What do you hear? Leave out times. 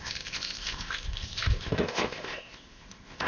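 Plastic wrap crinkling, with paper and cardboard rustling, in irregular bursts as a strap is unwrapped and papers are pulled out of a box.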